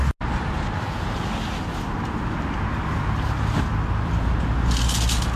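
Steady road traffic from cars going round the roundabout: a constant low rumble. About four and a half seconds in comes crisp rustling as a camouflage tent is pulled out of its bag.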